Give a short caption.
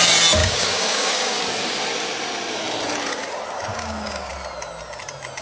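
Angle grinder cutting through an electric motor's steel shell.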